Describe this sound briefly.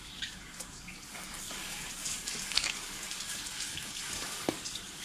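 Water running and splashing, with light clicks and knocks of small objects being handled.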